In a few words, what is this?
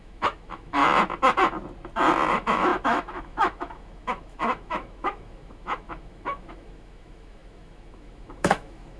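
marker pen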